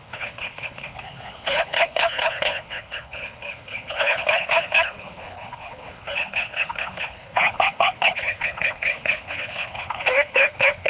青蛙ㄚ 婆的家, Taomi Ln., Puli Township - Small ecological pool
Frogs chirping, Small ecological pool
Zoom H2n MS+XY